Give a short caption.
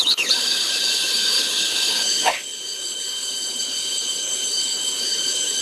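Small electric motor of a homemade toy tractor whining at a high pitch as it turns a toy grinder's flywheel through a rubber-band belt.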